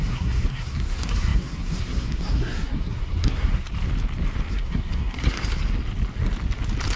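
Mountain bike riding fast over a rough dirt singletrack: a continuous rumble of the tyres and rattle of the bike over bumps and stones, with scattered sharp knocks.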